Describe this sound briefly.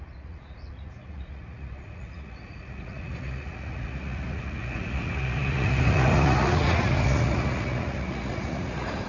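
Intermodal container freight train passing below.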